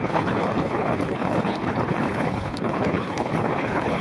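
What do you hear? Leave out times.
Strong storm wind buffeting the microphone in a loud, steady rush, with a few faint ticks over it.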